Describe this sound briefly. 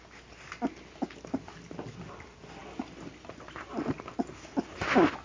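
Young puppies giving faint whimpers and squeaks.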